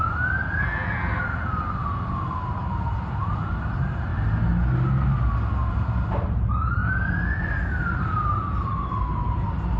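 Motorcade police siren wailing in slow cycles, each a quick rise followed by a longer falling sweep, four times about every three seconds, over a low traffic rumble. A brief knock sounds about six seconds in.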